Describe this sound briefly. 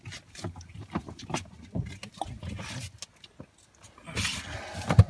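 Close handling noise as a caught fish is taken off the hook and the hook is rebaited: scattered clicks and rustles.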